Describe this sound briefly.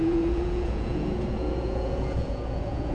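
Keikyu electric commuter train pulling out of a station and accelerating: its motor whine rises steadily in pitch over the running noise of the wheels on the rails.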